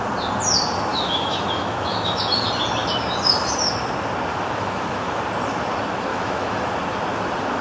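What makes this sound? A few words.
street traffic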